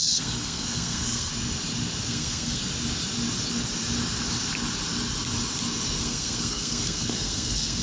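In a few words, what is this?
insects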